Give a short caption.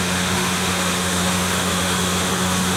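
Kubota farm tractor's diesel engine running steadily as it pulls a rotary tiller through a flooded rice paddy.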